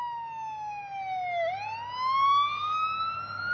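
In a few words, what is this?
siren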